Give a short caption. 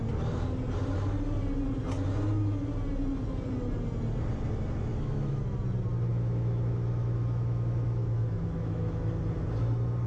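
Bizon combine harvester's diesel engine running, heard from inside the cab.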